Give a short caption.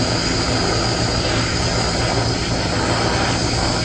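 Handheld blowtorch flame hissing steadily while it scorches the edges of carved wooden letters.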